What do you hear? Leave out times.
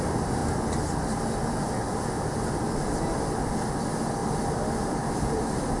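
Steady rumble and hiss of an airliner taxiing after landing, heard inside the passenger cabin, with its jet engines at low power.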